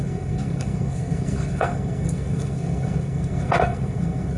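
Two sharp knocks about two seconds apart, the second louder: a wooden rolling pin knocking against a round aluminium rolling board as small puris are rolled out. A steady low hum runs underneath.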